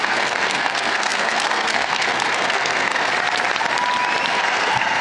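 Large crowd applauding, a long, steady wall of clapping.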